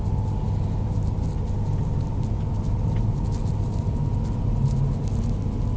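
Inside a moving Queensland Tilt Train: a steady low running rumble with a faint whine that slowly rises in pitch, and scattered faint light ticks.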